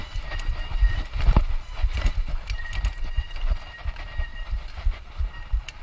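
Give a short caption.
Mountain bike ridden over rough trail, heard from onboard: a rapid, irregular run of bumps and knocks, with sharp rattling clicks.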